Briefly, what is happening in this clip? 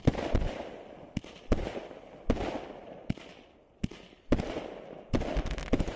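Consumer fireworks cake firing.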